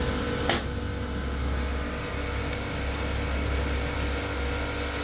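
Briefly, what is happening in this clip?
An aluminium engine side cover being fitted by hand onto a Bajaj Pulsar 180's crankcase.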